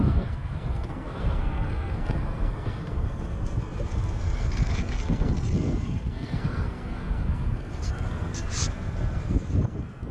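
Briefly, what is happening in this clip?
Wind buffeting the microphone in a steady low rumble, with water sloshing and splashing as a hand net is swept through the harbour water along a concrete quay wall.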